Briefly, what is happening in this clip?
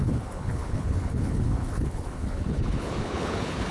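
Strong wind buffeting the microphone.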